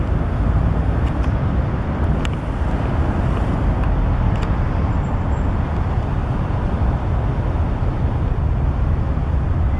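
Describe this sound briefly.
Steady low rumble of outdoor city street noise, with a few faint clicks and chirps on top.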